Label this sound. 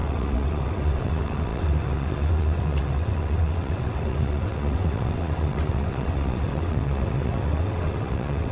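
turboprop aircraft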